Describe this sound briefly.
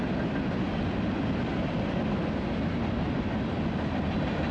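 BNSF freight train's cars rolling steadily past: a continuous rumble of steel wheels on the rails with some clickety-clack over the rail joints.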